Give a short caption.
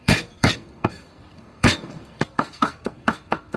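Cleaver mincing garlic on a thick round wooden chopping block.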